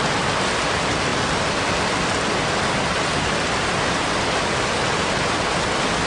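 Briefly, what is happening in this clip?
Steady, dense rain sound: an even hiss of many drops that does not change.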